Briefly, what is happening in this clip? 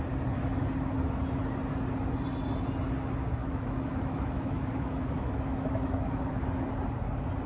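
Fire engine and ladder truck diesel engines idling in the station bay: a steady rumbling hum with one constant tone.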